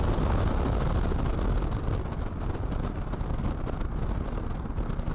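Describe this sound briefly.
Porsche 911's flat-six engine accelerating, heard from outside the car's bodywork, under a loud rush of wind and tyre noise on the wet track.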